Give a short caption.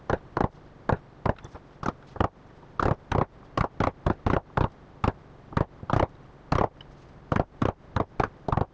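Mallet striking a bench chisel to chop out a bow-tie inlay recess in a wooden slab.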